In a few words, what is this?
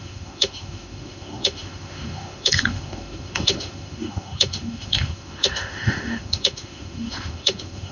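timer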